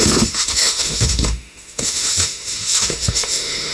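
A cardboard sleeve scraping and sliding off a cardboard box, with rustling handling noise and a few light taps. There is a brief lull about one and a half seconds in.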